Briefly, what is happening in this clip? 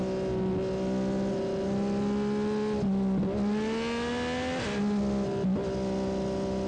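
Yamaha MT-09's three-cylinder engine through an Akrapovic carbon exhaust, heard on board while riding, very loud. Engine speed repeatedly climbs and drops with short sudden breaks in the sound as it is run through the gears.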